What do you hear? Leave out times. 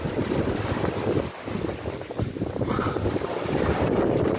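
Wind buffeting the microphone in irregular gusts, with brief lulls, over small waves breaking and washing up a sandy shore.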